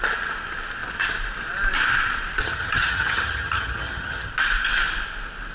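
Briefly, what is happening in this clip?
Inline hockey skate wheels rolling on a hard sports-hall floor, swelling with each stride, with scattered sharp clacks of sticks and puck.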